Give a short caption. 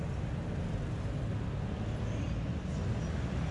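City street traffic: a steady hum of vehicle engines running on the road alongside, with people's voices in the background.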